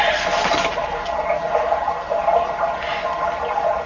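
Bubbling sound from a baby monitor running steadily, the noise the monitor makes when the baby moves.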